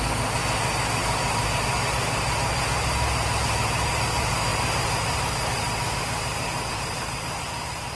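Diesel engine of a DGS 62 N dynamic track stabiliser, a rail-borne track maintenance machine, running steadily as it travels along the track: a low rumble with a faint steady whine, fading out near the end.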